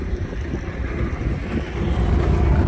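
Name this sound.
vehicle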